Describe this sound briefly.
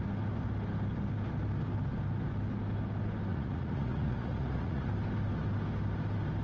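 High-speed passenger boat under way: its engines drone with a steady low hum over the rush of water and wake.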